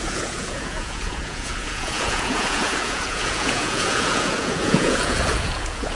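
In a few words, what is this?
ocean waves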